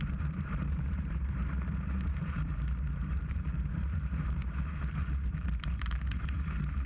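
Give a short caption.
Skis running over packed snow, heard through a boot-mounted GoPro: a steady, loud rumble and scrape carried up through the ski boot, with occasional sharp clicks.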